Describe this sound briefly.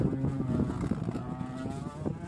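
Ford Puma Rally1 car's turbocharged 1.6-litre four-cylinder engine accelerating hard on gravel, the note climbing and dropping back at each upshift.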